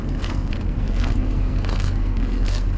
container harbour Köln Niehl, early evening harbour ambience, the scrapyard is quiet, workers have left. distant sounds of the container terminal vis-a-vis
(Sony PCM D50, DPA4060)